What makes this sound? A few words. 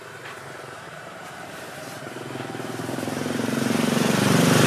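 engine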